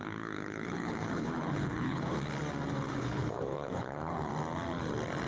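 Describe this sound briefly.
A pack of sport quads (ATVs) racing away from a mass start and passing close, many engines revving hard at once, their pitch rising and falling.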